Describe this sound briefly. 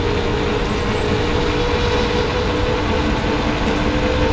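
Electric motor of a custom e-bike whining steadily under way, its pitch slowly rising as the bike gathers speed, over a constant rumble of wind and tyre noise on tarmac.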